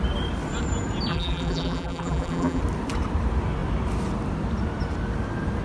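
Outdoor ambience at a pond: a steady low rumble, with a few faint, short, high bird chirps about half a second in.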